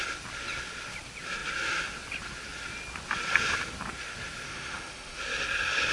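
A hunting dog's collar bell ringing in short bursts, about every second and a half to two seconds, as the dog works through the scrub. Scattered snaps and crackles from steps and brush run underneath.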